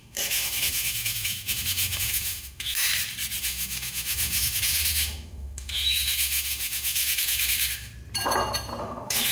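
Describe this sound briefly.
Brass wire brush scrubbing the metal body of a gold-finish S.T. Dupont lighter, wet with detergent water, to clean off the grime: rapid scratchy back-and-forth strokes in several runs with brief pauses between them.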